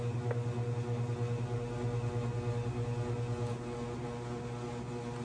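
Gelato batch freezer running with a steady electric motor hum as it discharges a finished batch of gelato. About three and a half seconds in there is a click, and the hum turns smoother and slightly quieter.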